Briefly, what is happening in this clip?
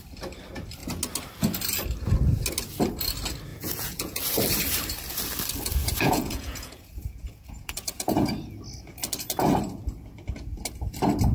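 Hand-cranked trailer winch ratcheting as it drags a car up onto a flatbed car trailer: a run of uneven clicks from the pawl and cable.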